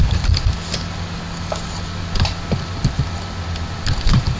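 Typing on a computer keyboard: a quick run of key clicks at the start, a few scattered taps in the middle, and another short run near the end, over a faint low steady hum.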